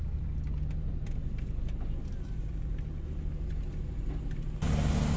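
Diesel engine of a concrete transit mixer truck running steadily with a low hum. About four and a half seconds in it cuts abruptly to a louder, hissier noise of a shotcrete machine spraying concrete.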